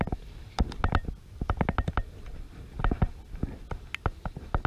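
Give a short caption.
Handling noise from rigging fishing tackle next to a body-worn microphone.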